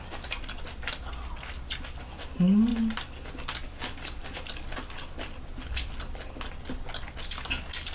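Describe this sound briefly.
Close-miked eating: food being chewed and bitten, with moist mouth clicks and crunches.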